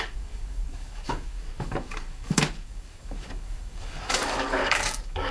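Small hard objects set down and handled on a wooden table: a series of light clinks and knocks, the sharpest about halfway through and a busier run of rustling clatter a little later.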